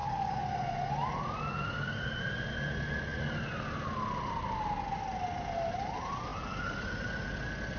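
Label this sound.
siren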